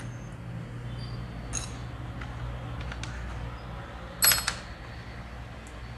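Small metal sewing-machine parts clinking as they are picked up and handled, a few sharp clinks with the loudest about four seconds in, over a steady low hum.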